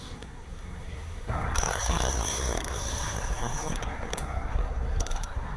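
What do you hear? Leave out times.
Wind buffeting an open microphone.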